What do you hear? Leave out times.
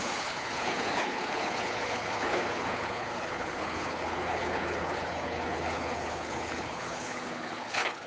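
Liebherr 918 wheeled excavator's diesel engine and hydraulics working steadily as it digs and swings its loaded bucket.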